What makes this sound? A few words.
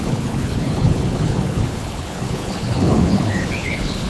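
thunderstorm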